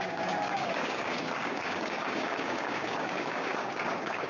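Audience applauding: many hands clapping at once, with one voice calling out briefly at the start.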